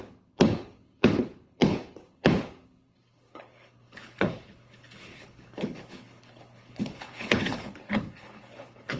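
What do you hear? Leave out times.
Pry bar striking a water-damaged basement wall to break out a scored section, a long series of dull knocks.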